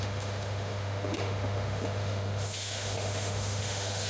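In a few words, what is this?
water tap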